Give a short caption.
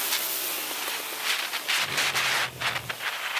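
Aprilia SXV 550 supermoto's V-twin engine through a full titanium Akrapovic exhaust, at race pace on track. The pitch repeatedly climbs and drops back in quick steps as it upshifts, holds steady on a straight.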